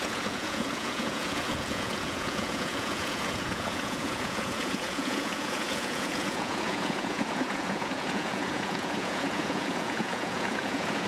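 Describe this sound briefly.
A small forest waterfall and stream rushing steadily, a continuous hiss of falling water.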